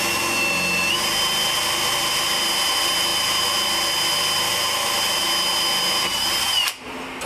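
Milwaukee M18 cordless drill boring up through a fiberglass truck canopy roof, its motor running at a steady high whine. The pitch rises a little about a second in, and the drill stops shortly before the end.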